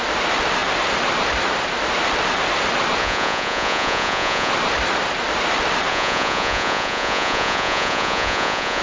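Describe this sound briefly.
Steady heavy rain, an even hiss.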